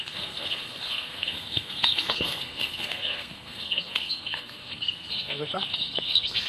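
Small birds peeping and chirping, many short high calls overlapping without a break.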